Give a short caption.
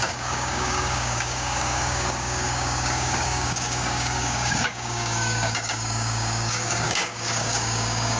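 New Holland LX465 skid steer loader's engine running, its note rising and falling with the work, with many sharp clanks and knocks of metal as the bucket batters and lifts an old wood-fired boiler.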